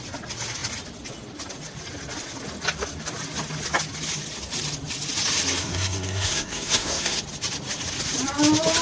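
Plastic packaging crinkling and rustling, with small clicks, as a hair clipper is lifted out of its plastic tray and its clear wrapping is handled. Near the end a long animal call begins in the background, held and then falling in pitch.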